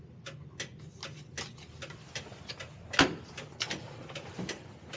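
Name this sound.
flasher relay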